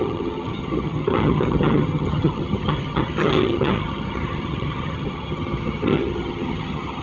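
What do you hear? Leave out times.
Tata Hitachi hydraulic excavator's diesel engine running steadily under load, with repeated sharp clanks and scrapes as the bucket digs, drags and levels soil.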